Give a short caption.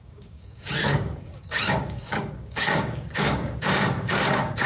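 Cordless drill run in short pulses into the bottom of a redwood raised-bed frame: two separate bursts.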